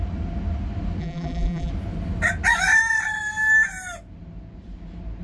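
A rooster crows once, a call of about a second and a half starting about two and a half seconds in, held steady and then falling away at the end. A steady low rumble runs underneath.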